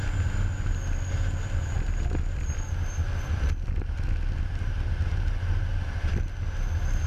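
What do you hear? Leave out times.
A heavy loader's diesel engine running steadily as the machine drives over a coal pile: a deep, continuous rumble with a thin high whine that rises and falls slowly.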